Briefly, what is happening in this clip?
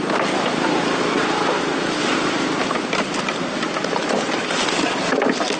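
Steady outdoor background hiss with scattered sharp taps and knocks.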